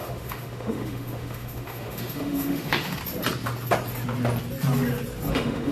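Footsteps of several people walking on a hard floor: irregular shoe clicks, over a steady low hum.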